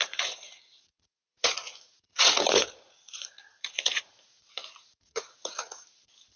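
Footsteps crunching and rustling through dry leaf litter and undergrowth on a forest floor: a string of irregular short crunches.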